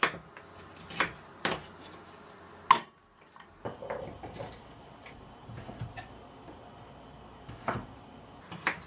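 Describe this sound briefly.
Kitchen knife chopping an onion on a wooden cutting board.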